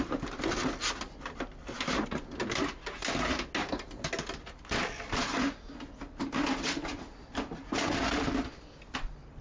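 Clattering, clicking and scraping of an old desktop PC's metal case being opened and handled by hand, in irregular bursts.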